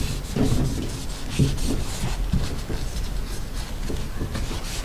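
Oil-soaked cloth wipe rubbed back and forth over the FX9 pistol's receiver in quick irregular strokes, with a few dull knocks from handling the gun.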